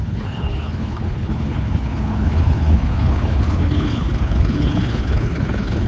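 Automatic Mitsubishi Pajero Sport being driven: a steady low rumble of engine and road noise, with a few faint short high tones now and then.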